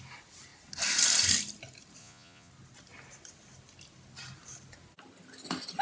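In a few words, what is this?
water tap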